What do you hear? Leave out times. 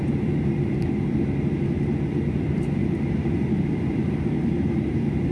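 Steady cabin noise of a jet airliner taxiing, its engines at idle and the cabin air running: a low, even hum with a faint high whine above it.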